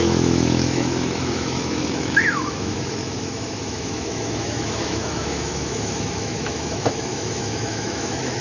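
Passing street traffic: a motorcycle engine hums and fades in the first second, leaving a steady traffic noise. A short falling squeak comes about two and a half seconds in, and a small click near the end.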